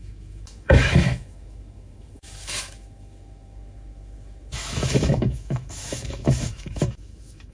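Something set down on a wooden kitchen countertop with one sharp knock about half a second in, then a run of shorter knocks and scrapes over a couple of seconds near the end.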